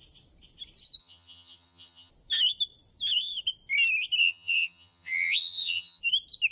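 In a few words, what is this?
songbird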